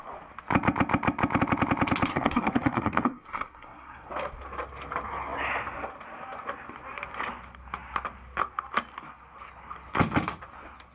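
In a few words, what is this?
airsoft gun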